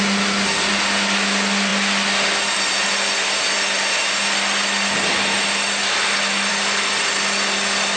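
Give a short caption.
Industrial tandem band saw and hydraulic log carriage running as the carriage carries a log through the saw. A steady machine hum with a dense hiss over it, unbroken throughout.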